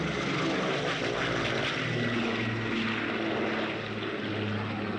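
Avro Shackleton's four Rolls-Royce Griffon piston engines, driving contra-rotating propellers, in a loud, rough drone as the aircraft flies past low. The sound eases off somewhat near the end as it draws away.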